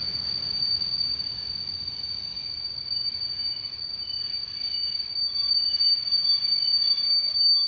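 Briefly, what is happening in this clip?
Electric locomotive hauling a PKP Intercity passenger train past on the platform track.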